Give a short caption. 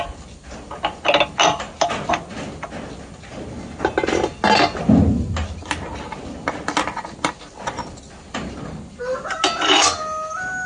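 Irregular metal clinks and knocks as a circular saw blade is fitted onto the arbor shaft of a wood planer and its fittings are handled with a tool.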